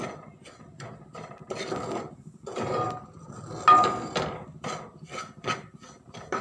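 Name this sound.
spoon stirring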